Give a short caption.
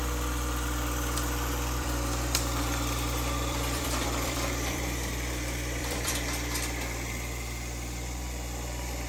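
John Deere subcompact tractor's diesel engine running steadily while it pulls a homemade roller crimper through thick vegetation.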